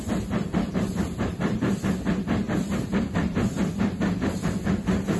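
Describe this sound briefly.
GWR Castle-class 4-6-0 steam locomotive 4079 Pendennis Castle working hard at speed, heard from a carriage of its train: a fast, even beat of exhaust chuffs with hiss and rail noise.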